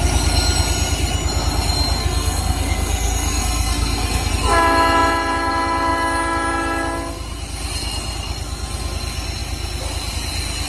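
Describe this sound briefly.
US Gypsum narrow-gauge train passing.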